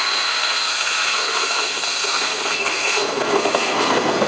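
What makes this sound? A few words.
train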